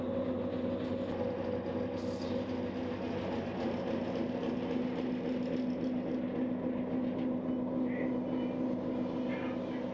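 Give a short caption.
Steady engine-room machinery drone.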